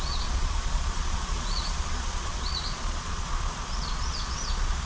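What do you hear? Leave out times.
A bird chirping repeatedly over a steady low rumble.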